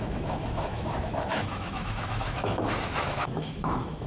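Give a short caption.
Hand file scraping and rubbing along a pine scabbard strip, in uneven strokes.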